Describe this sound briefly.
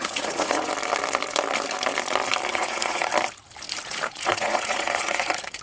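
Water running from the spigot of a plastic water jug and splashing over hands being washed.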